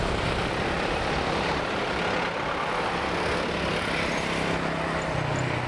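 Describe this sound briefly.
Steady rumble of road traffic and vehicle engines.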